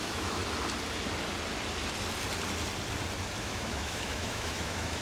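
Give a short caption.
Steady rushing noise of a rainy town street, with a low rumble underneath.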